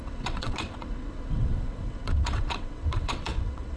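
Computer keyboard keys clicking: a few strokes about half a second in, then a run of five or six more from about two to three and a half seconds in.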